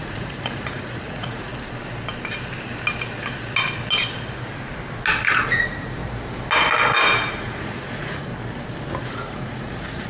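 Shrimp rice with tomato confit being tipped into a nonstick frying pan and stirred with a silicone spatula, with a faint sizzle on low heat. Short scrapes and knocks of the spatula and plate come about three and a half, four and a half and six and a half seconds in.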